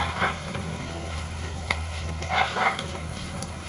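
Chickens clucking in short calls, one at the start and another about two and a half seconds in, over a steady low hum.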